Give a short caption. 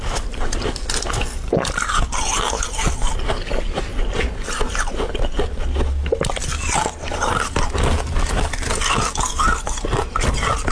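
Hard ice being bitten and chewed, with irregular sharp crunches throughout.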